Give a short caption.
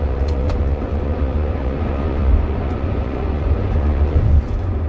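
Steady low rumble of road and engine noise inside a car's cabin while it cruises at highway speed, with tyre hiss over it.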